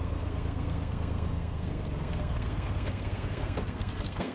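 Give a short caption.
UTB Universal 445 tractor's diesel engine running steadily as it drives a screw-cone log splitter, with wood cracking and splintering as logs are forced onto the turning cone.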